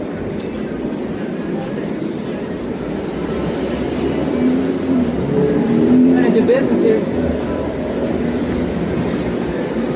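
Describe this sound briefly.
Steady city street noise, a traffic hum.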